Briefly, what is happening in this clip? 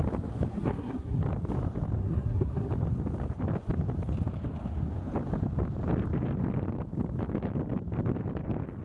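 Wind buffeting the microphone of a camera riding in a moving follow car, over road and tyre noise.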